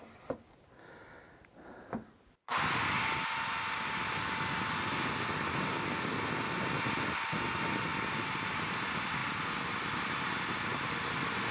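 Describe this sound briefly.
A Black+Decker CurveControl jigsaw cutting a rectangular opening through a wooden layout fascia between drilled pilot holes.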